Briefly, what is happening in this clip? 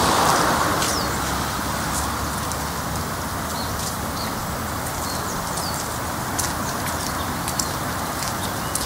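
Outdoor ambience on a walk.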